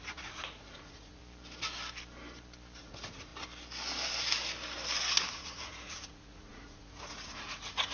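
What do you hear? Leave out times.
A plastic scraper being dragged through wet Woodland Scenics Smooth-It plaster to spread and level it over a taped model roadway.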